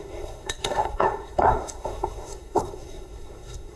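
A glass mixing bowl knocking and clinking as gloved hands press and scrape a ball of pastry dough around it to wipe its sides. A few scattered knocks, the two loudest close together about one and a half seconds in.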